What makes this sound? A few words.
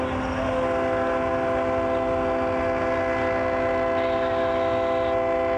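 train horn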